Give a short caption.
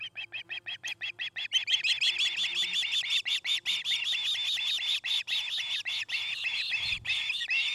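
Juvenile osprey calling.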